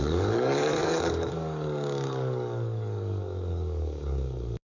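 Car engine revved hard through its exhaust: the pitch climbs steeply to a peak about a second in, with a hiss near the top, then falls slowly back toward idle. The sound cuts off abruptly near the end.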